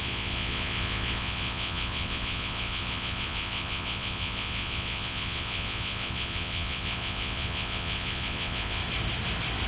Field recording of cicadas in a summer afternoon.